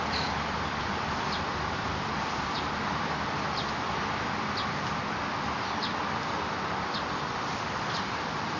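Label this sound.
chirping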